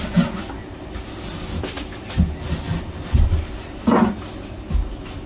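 Soft rubbing strokes of paint being applied to a wooden kitchen cabinet, with a few dull low thumps and a short hum-like vocal sound about four seconds in.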